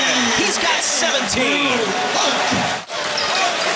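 Basketball game sound from the court: sneakers squeaking on the hardwood and the ball bouncing over arena crowd noise. The sound cuts out abruptly about three seconds in, then resumes.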